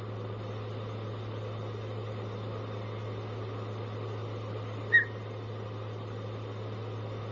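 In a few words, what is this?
osprey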